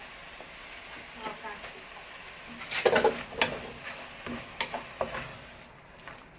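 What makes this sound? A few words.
spoon stirring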